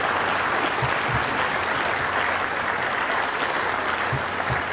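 Audience applauding, a steady patter of clapping that eases off near the end.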